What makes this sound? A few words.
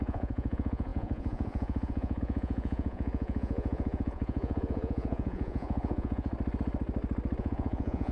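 dirt bike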